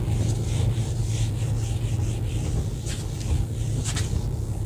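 Whiteboard eraser being rubbed back and forth across a dry-erase board, a quick run of repeated rubbing swishes, with two sharper strokes near the end. A steady low hum sits underneath.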